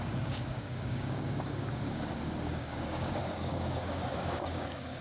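2017 Toyota 4Runner TRD Off-Road's 4.0-litre V6 running steadily at low speed as it climbs a loose, slippery dirt slope in four-wheel-drive low under crawl control.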